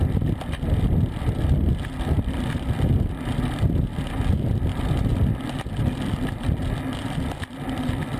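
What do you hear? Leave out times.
Wind rushing over the microphone of a camera on a road bicycle moving at about 20 mph, a steady noise with a low rumble that buffets and comes and goes, over road and tyre noise.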